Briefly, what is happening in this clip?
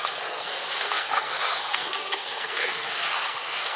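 Outdoor woodland ambience: a steady high-pitched hiss with a couple of thin steady tones in it, scattered light ticks and a few brief chirps.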